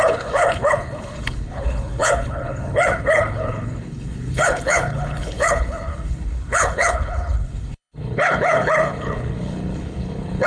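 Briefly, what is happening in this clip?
A dog barking again and again in short runs of barks.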